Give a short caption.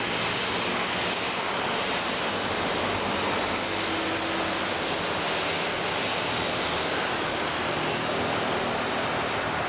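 Boeing 737-300 jetliner's CFM56 turbofan engines running steadily at low taxi power as the airliner rolls slowly onto the runway: a continuous, even jet noise with no spool-up.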